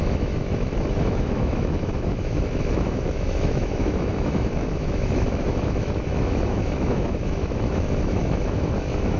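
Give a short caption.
Honda Megapro single-cylinder motorcycle engine running as the bike is ridden, under heavy wind rumble on the microphone, its tone rising and falling a little with the throttle. The carburettor's needle setting is still being tuned, and the rider judges the mid-range still too lean.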